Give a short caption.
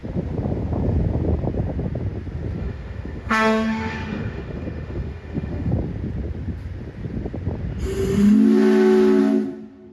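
Riverboat in a river lock.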